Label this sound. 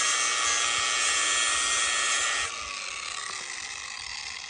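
angle grinder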